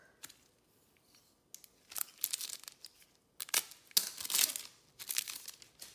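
A trading card pack's wrapper being torn open and crinkled: quiet at first, then several short rips and crackles from about two seconds in.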